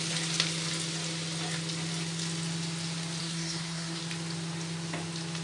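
Chopped onions frying in hot oil with whole spices and curry leaves in a non-stick wok: a steady sizzle with scattered crackles, loudest just as they go in and easing a little.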